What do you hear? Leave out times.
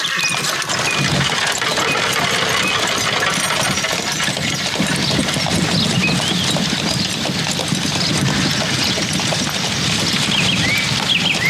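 Horse hooves clip-clopping as a horse-drawn carriage moves along.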